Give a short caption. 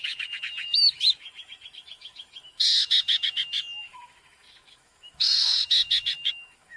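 Several birds of the kind called 'sirtu' in Indonesia calling together.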